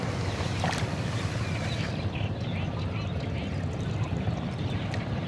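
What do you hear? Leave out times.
Wooden rowboat being rowed with a long single oar, the oar swishing and splashing in the water with a few knocks. A steady low rumble runs underneath.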